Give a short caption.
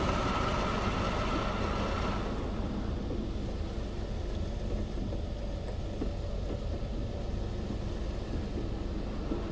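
High-pressure water jets of a Futura SSA automatic car wash striking the car's glass and body, heard from inside the car over a steady low machine hum.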